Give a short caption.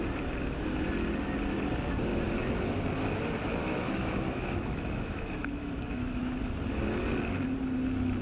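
Dirt Super Late Model race car's V8 engine running hard at racing speed, heard from inside the cockpit, its revs climbing and dropping again in repeated waves, lap after lap.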